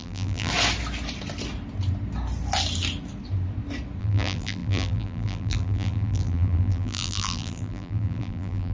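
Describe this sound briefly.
Chewing with many sharp crunches, scattered irregularly, as raw vegetables and spicy chicken feet are bitten and eaten.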